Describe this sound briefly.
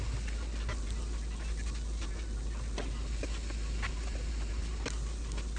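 A few sharp clicks and taps from handling an open electric contact grill with a tortilla on it.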